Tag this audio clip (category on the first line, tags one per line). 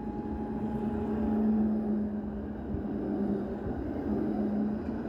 Sound effects > Vehicles
embedded-track
passing-by
Tampere